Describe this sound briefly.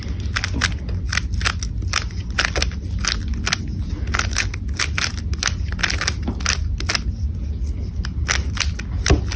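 A 3x3 Rubik's cube being turned by hand in quick, irregular moves.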